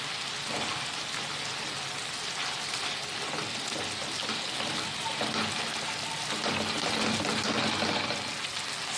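Water spinach and eggplant sizzling in a soy-and-vinegar sauce in a nonstick wok, a steady hiss, while a silicone spatula stirs and scrapes through them. The stirring grows busier and louder in the second half.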